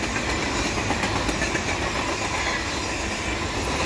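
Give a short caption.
Freight cars of a Canadian Pacific train rolling past: a steady rumble of steel wheels on rail, with clickety-clack as the wheels cross the rail joints.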